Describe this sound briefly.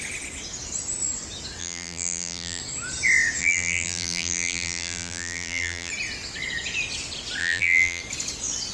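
Several birds chirping and calling at once, many short high chirps and trills over a faint background hiss.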